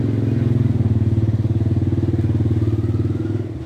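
An engine running with a steady low hum, growing louder through the first second and fading away near the end, like a vehicle going by.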